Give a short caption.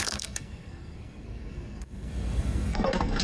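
A car tyre rolling over small objects on asphalt, crushing plastic toys and packets. There are four separate stretches of crackling and crunching.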